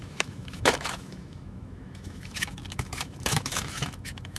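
Plastic food packages rustling, crackling and knocking as they are handled and shifted among other rubbish, in irregular clicks with the loudest about a second in.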